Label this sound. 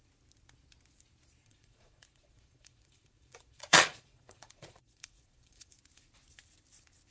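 vacuum sealer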